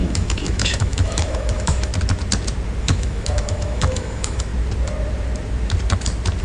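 Computer keyboard keys clicking in quick, irregular runs of typing as a terminal command is typed, over a low steady hum.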